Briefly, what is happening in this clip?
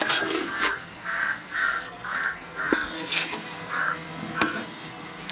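Metal spoon scraping and clinking against a metal kadai while mango pieces are stirred.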